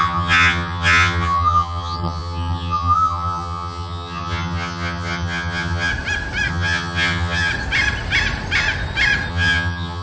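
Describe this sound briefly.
Red junglefowl hen calling.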